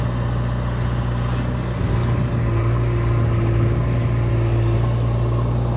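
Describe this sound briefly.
Diesel engines of a JCB 3DX backhoe loader and a Sonalika tractor running steadily close by.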